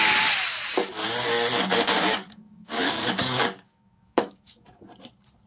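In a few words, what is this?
power drill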